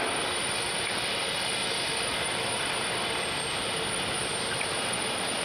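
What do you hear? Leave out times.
Steady drone of distant machinery over a constant hiss, with a thin high whine throughout and a few faint clicks.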